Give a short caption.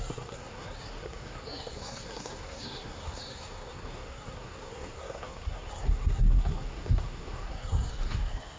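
Countryside ambience: scattered short, high chirping calls over a steady background hiss.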